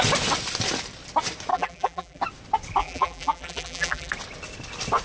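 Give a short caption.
Chickens clucking.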